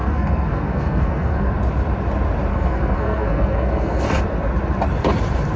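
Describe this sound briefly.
Steady low mechanical hum with a constant background wash, broken by a few faint clicks.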